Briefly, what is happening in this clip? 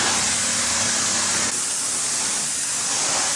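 Hot-water pressure washer jet blasting wooden deck boards and wet concrete: a loud, steady hiss of spray, with a steady machine hum underneath.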